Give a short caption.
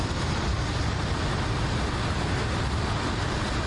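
Steady, loud rushing of a waterfall and stream, with a low rumble underneath.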